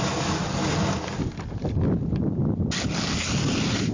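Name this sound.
slush ice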